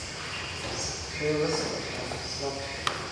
Venedig, Italien - Venice Biennale - Israelian Pavillion
At the Venice Biennale 2022 inside the Israelian Pavillion - the sound of the sound installation "The Queendome" by Ilit Azoulay. The artist casts off the restrictions of national and male representations and opens pathways into an interconnected Middle East. The Queendom, reigned by art, seems to have risen out of a total system crash. It is a rhizomatic realm, where stories coalesce.
international ambiences
soundscapes and art enviroments